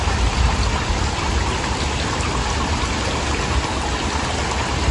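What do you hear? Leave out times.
Steady rain falling.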